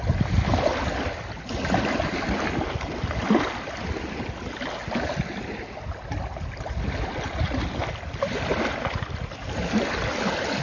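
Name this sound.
lake waves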